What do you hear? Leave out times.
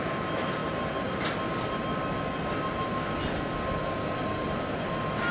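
Jet engine roar from an Airbus A321neo's Pratt & Whitney PW1100G geared turbofans at takeoff power during the takeoff roll. The roar is steady and dense, with a steady high tone running through it.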